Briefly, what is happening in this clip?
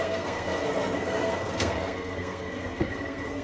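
General International cast-iron bandsaw running, a steady motor hum with a thin high whine.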